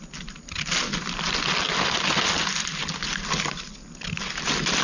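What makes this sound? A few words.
leaves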